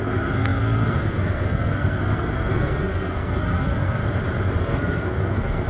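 Suzuki Gixxer SF 250 motorcycle being ridden at about 60–75 km/h and picking up speed: its single-cylinder engine runs under steady wind and road noise.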